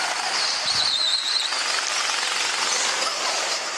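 Go-kart running on track, heard from an onboard camera as a steady noisy rush, with a brief high whine about a second in.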